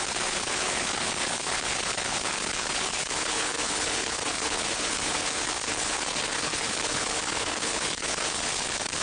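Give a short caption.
Onboard sound of a two-stroke Lambretta racing scooter's engine at full throttle.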